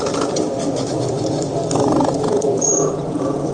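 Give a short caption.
Small songbirds at a seed feeder giving short, faint high chirps several times.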